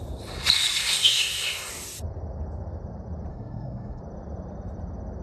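Air hissing out of a tractor tire's valve stem for about a second and a half, opened to take in tire sealant, then stopping abruptly. Afterwards only faint outdoor background with a thin, steady insect chirr.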